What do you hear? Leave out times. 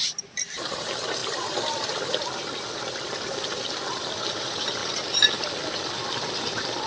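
Cooking on the fire: a few scattered clicks and knocks.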